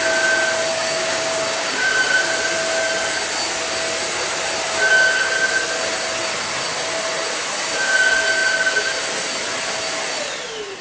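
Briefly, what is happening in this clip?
Deerma DX700 corded stick vacuum cleaner switched on.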